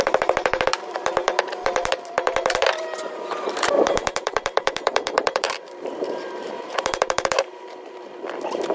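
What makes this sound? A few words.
hammer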